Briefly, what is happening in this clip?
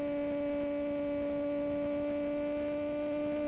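Suzuki GSX-R1000's inline-four engine running steadily under light throttle.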